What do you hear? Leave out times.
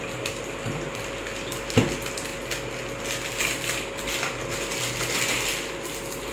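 Plastic snack packets crinkling and food crunching as several people eat at a table, with a few sharp knocks of glasses and bottles set down on the tabletop.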